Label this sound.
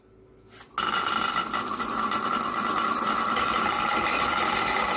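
marbles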